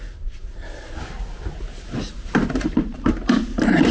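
Knocks and clatter of small hard objects being handled, a few faint ones at first, then several sharp knocks close together in the second half.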